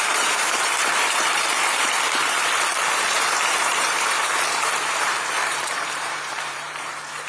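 Audience applauding, a steady patter of many hands clapping that slowly dies away over the last few seconds.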